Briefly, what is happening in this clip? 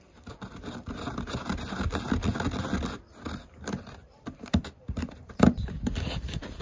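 Wooden pestle grinding in a coconut-shell mortar.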